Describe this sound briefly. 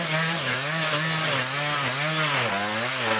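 Two-stroke enduro dirt bike engine being ridden slowly on a muddy trail, its revs rising and falling over and over with the throttle.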